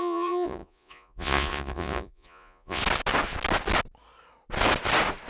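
A man imitating an arriving train with his voice: a short held horn-like hoot, then three long, loud, breathy hisses like a steam engine's puffs.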